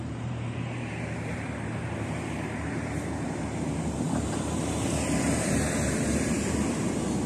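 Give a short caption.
Road traffic.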